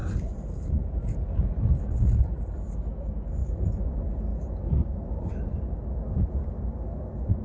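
Semi-truck tractor unit driving, heard from inside the cab: a steady low engine and road rumble with scattered faint clicks.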